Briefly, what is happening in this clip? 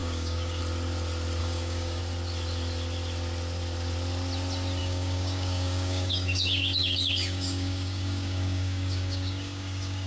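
A steady low hum, most likely the boat's motor running slowly.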